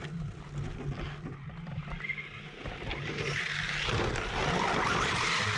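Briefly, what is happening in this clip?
Traxxas Slash 4x4 RC truck driving on dirt and gravel: the electric motor whining and tyres churning in long swells as it accelerates and slows, with scattered clicks and knocks of gravel and bumps.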